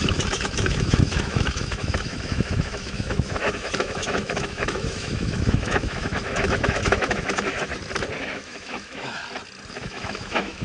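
Yeti SB 4.5 mountain bike riding down a rough dirt trail: tyres on dirt and rock, with the bike rattling and clicking over the bumps and wind buffeting the microphone. It gets quieter about eight seconds in, with the wind rumble dropping away.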